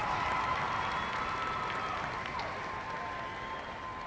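Audience applause and cheering from a large crowd, fading away steadily as it goes on.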